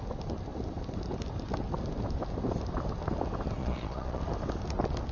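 Wind rumbling on the microphone of a camera carried on a moving bicycle, with many short, irregular light clicks and rattles over it.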